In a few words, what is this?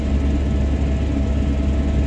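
aircraft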